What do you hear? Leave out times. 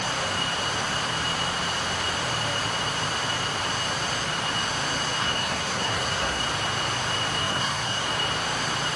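Insects buzzing steadily: a high, even whine over a low hum that stays unchanged throughout.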